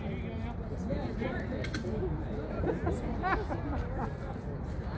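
Voices and chatter from players around the softball diamond, with a few short sharp knocks, the loudest about three and a half seconds in.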